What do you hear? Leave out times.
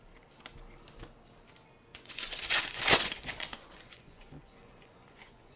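Wrapper of a Topps Chrome baseball card pack crinkling and tearing as it is ripped open.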